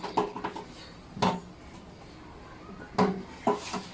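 Several sharp knocks and clatters against a stainless steel kitchen sink as the basin and fishing net are handled, some with a brief metallic ring.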